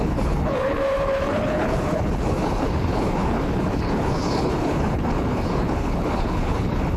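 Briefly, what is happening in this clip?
Hurricane wind blowing hard: a loud, steady rush with a wavering whistle that rises and fades several times.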